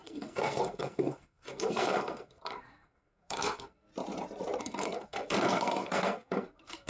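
PVC plumbing fittings being handled and packed, knocking and rustling together in irregular bursts.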